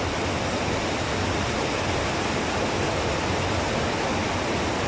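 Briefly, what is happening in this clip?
Steady, even hiss with no distinct knocks or clicks.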